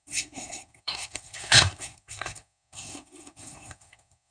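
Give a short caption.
AR-15 bolt carrier group, freshly lubricated, being slid into the upper receiver and worked by hand, and the upper being closed onto the lower: a run of metal clicks and scraping.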